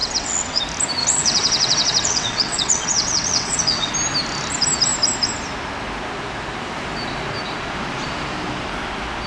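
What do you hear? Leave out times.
Eurasian wren singing: three loud bouts of rapid, high-pitched trills and rattles.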